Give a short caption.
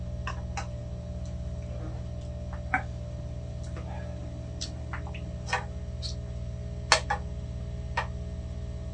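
Chopsticks and spoons clinking and tapping against metal pans and bowls during a meal.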